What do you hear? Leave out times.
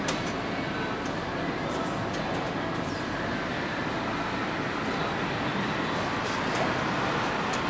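Steady machinery noise on a tractor assembly line while a rubber track belt is drawn around the undercarriage of a Caterpillar Challenger track tractor, with a few sharp clicks along the way.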